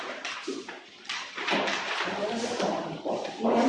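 Indistinct talk of several people in a room, unclear and overlapping, with a brief lull about a second in.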